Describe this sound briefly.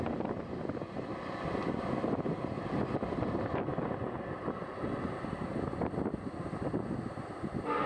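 A GE P42DC diesel-electric passenger locomotive with a 16-cylinder engine runs past at speed.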